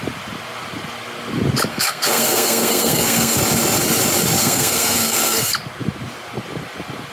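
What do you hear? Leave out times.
Cordless drill boring into a softwood beam.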